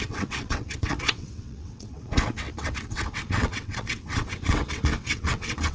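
A coin scraping the coating off a scratch-off lottery ticket in quick back-and-forth strokes, several a second, with a short pause about one and a half seconds in.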